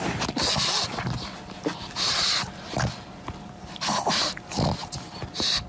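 A pug's short, noisy nasal breaths, coming in about six separate bursts a second or so apart.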